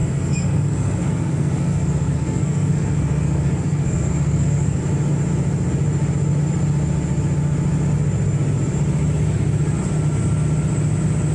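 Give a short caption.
Steady low drone of the SuperCat fast ferry's engines heard inside the passenger cabin while under way, with a faint high whine running over it.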